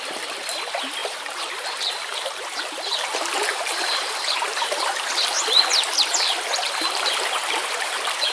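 Shallow stream running over stones: a steady rippling trickle.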